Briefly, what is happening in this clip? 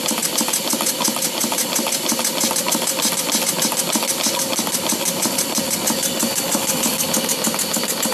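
Model vertical entablature steam engine running steadily on steam, with a rapid, even beat of exhaust and valve-gear clicks over a hiss.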